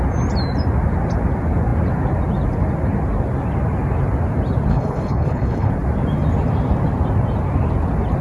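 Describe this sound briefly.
Steady low outdoor rumble with scattered faint bird chirps and calls over it; the crossing's bell is silent.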